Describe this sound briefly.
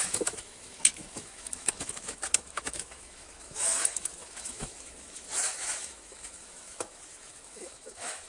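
Dry deadwood pine poles being loaded onto a trailer: scattered sharp wooden knocks and clatters, with several short rustling, scraping bursts as poles are dragged and dropped onto the pile.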